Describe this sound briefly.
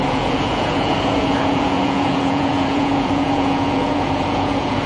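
Interior of an LRT Jabodebek train running on its track: a steady rumble from the running gear with a constant hum over it.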